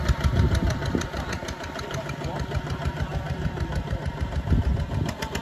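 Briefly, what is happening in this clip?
A two-wheel walking tractor's single-cylinder diesel engine runs steadily with a rapid, even beat while pulling a plough through the soil.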